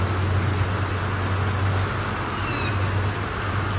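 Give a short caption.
Steady, high-pitched drone of late-summer insects trilling without a break, with a few faint, short falling chirps from birds.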